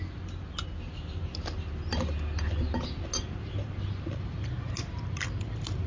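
Metal spoon clinking and scraping against a ceramic plate while stirring sliced young mango in a thick shrimp-paste chili sauce: scattered light clicks, with two sharper clinks about three and four and a half seconds in. A steady low hum runs underneath.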